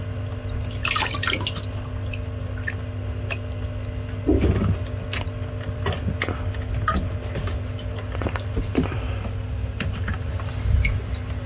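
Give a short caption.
Water dripping and small splashes in the shallow water left in an aquarium container as shrimp and fish are caught out of it.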